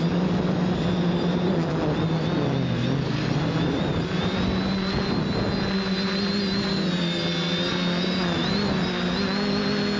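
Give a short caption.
Quadcopter motors and propellers whirring, heard through the drone's own onboard camera.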